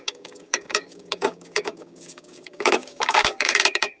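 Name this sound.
metal parts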